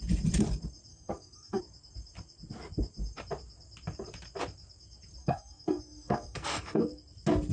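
Fish scaler scraping scales off a barracuda in a stainless steel sink: a quick, irregular series of short scrapes and knocks. Crickets chirp steadily in the background.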